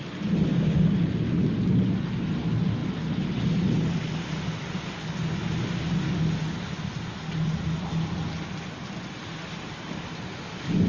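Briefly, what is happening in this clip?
Heavy rain pouring steadily.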